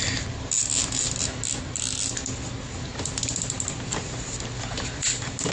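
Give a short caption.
Nylon zip tie being pulled tight through its ratchet head.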